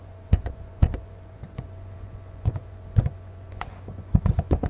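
Laptop keyboard keys being pressed: single clicks spaced about half a second apart, then a quick run of several keystrokes near the end.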